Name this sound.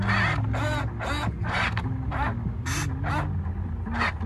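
RC toy motor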